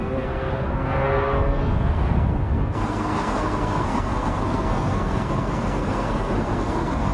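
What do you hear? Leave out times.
Audi A3 Cabriolet on the road: its engine rises in pitch as the car accelerates, over tyre and road noise.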